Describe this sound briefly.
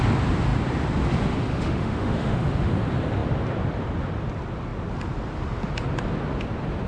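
Wind buffeting the microphone over sea waves washing against shore rocks.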